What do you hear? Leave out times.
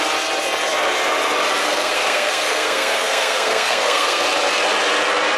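Several MotoGP racing motorcycles going past at speed, their engines at high revs, with the pitch sliding up and down as the bikes pass.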